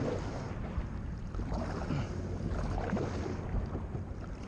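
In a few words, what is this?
kayak paddle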